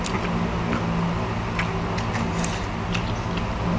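Small scattered clicks and taps of people eating at a table, chewing and handling grilled prawns and skewers, over a steady low hum.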